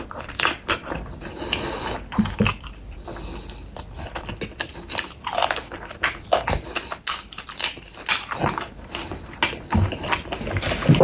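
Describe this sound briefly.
Eating sounds: chewing and biting of saucy chicken and rice.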